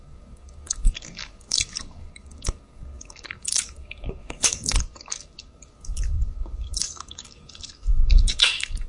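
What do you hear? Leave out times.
Wet mouth sounds right at a binaural microphone's silicone ear: licking, sucking and mouthing on the ear, heard as irregular sharp wet clicks and smacks.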